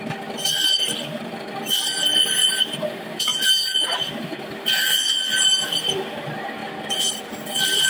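Meat band saw cutting through large fish and its backbone: a steady motor hum with a high, ringing squeal each time the blade bites, about six cuts.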